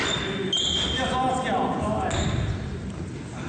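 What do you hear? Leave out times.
Echoing gymnasium sounds of a basketball game: a basketball bouncing a few times on the wooden court, short high squeaks and players' voices calling out in the hall.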